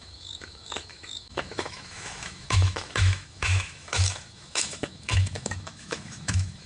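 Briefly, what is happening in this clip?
Insects trilling steadily at a high pitch, with scattered small clicks.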